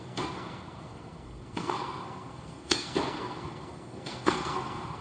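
Tennis rally: a ball struck by rackets and bouncing on the hard court, about five sharp knocks a second or so apart, echoing in a large indoor hall; the loudest hits come about three and four and a half seconds in.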